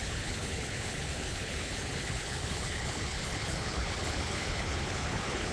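Niagara Falls' falling water, a steady, even rushing with a deep rumble underneath.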